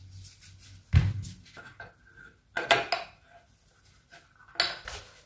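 Clunks and small clatters of a PCP air rifle and its air bottle being handled on a bench. There are three main knocks, about two seconds apart.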